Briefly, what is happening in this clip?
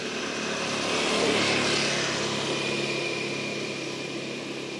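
A propeller aircraft flying over.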